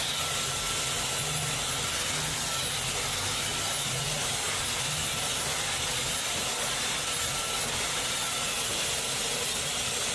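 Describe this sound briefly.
Dyson Supersonic hair dryer with a comb attachment blowing steadily: an even rush of air while it is combed through hair.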